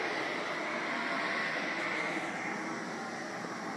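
Steady outdoor background noise, an even hiss with a faint high hum running through it and no distinct events.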